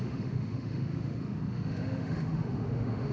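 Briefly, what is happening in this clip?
Motorcycle engine running steadily while riding, with road and wind noise.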